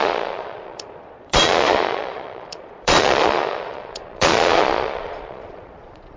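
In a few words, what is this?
pistol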